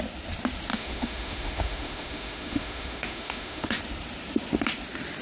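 Scattered sharp clicks and knocks, about seven in all, as an old glass jar is handled and stones trapped inside it are worked loose and knock against the glass, over a faint steady hiss.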